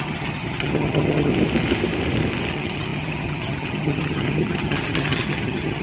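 Gusty wind rumbling on the microphone over a steady hiss of rain.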